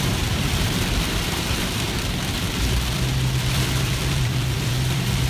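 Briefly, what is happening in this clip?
Heavy rain falling on a car's roof and windshield, heard from inside the cabin, over a steady low drone of road and engine noise while driving.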